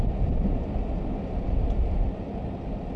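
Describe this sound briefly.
Tractor engine running steadily at close range, a low rumble.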